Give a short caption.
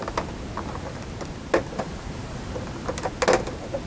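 Plastic case clips of a Samsung SyncMaster 943BWT LCD monitor snapping loose as the case is pried apart by hand.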